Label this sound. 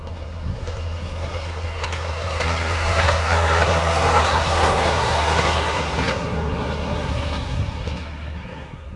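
diesel railcar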